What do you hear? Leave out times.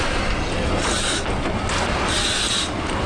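Coffee Pot steam railcar rolling slowly past on the track, wheels clicking over the rail joints over a steady rumble.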